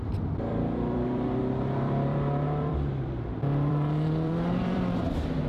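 Turbocharged Scion FR-S flat-four engine accelerating under load. The revs climb steadily, drop suddenly at a gear change a little past halfway, then climb again and ease off near the end.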